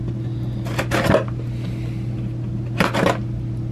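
A cardboard shipping box being handled and opened by hand, with two short rasping bursts of cardboard and tape noise about two seconds apart. A steady low hum runs underneath.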